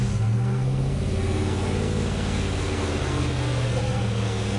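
1995 GMC Suburban's 5.7 L TBI V8 catching right at the start and then running steadily at idle, with the passenger-side valve cover off and the rocker arms exposed. No accessories are being driven.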